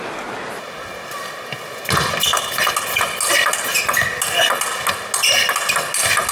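Table tennis rally: the ball clicking sharply off the bats and the table in quick, irregular succession, starting about two seconds in.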